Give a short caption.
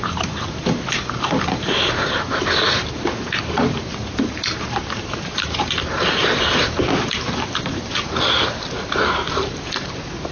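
A person chewing and biting food close up, mouth sounds throughout, with many sharp crunchy clicks scattered irregularly.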